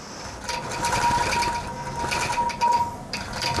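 Long arm quilting machine stitching on its own under computer guidance, a quiet fast run of needle strokes with a thin steady tone over it.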